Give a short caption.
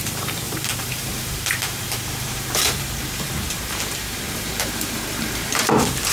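Scattered light clicks and taps of hands handling snow crab legs and a plate on a foil-covered tray.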